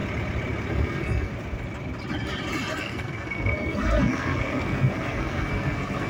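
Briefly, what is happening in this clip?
Steady engine rumble and tyre noise of a bus driving at road speed, heard from inside the cab.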